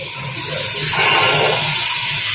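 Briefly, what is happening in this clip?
Onion-tomato masala frying in oil in a steel pot, a steady sizzling hiss.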